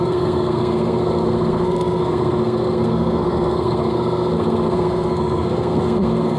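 A steady mechanical hum from a running motor, even and unchanging, with two brief faint squeaks near the end.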